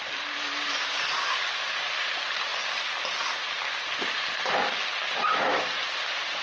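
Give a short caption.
Shredded cabbage and spices frying in mustard oil in a metal kadhai, a steady sizzle.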